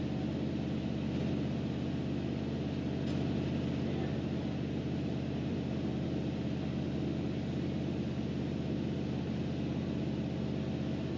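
The 1976 Chevrolet C65 log truck's engine running steadily, with one short knock about three seconds in.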